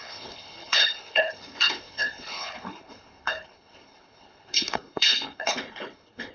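A spatula stirring minced mutton in a non-stick pot, knocking and scraping against the pot in irregular sharp clicks, the loudest cluster about five seconds in.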